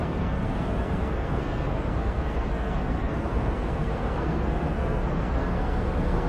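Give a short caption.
Steady rumble of road traffic and idling bus engines.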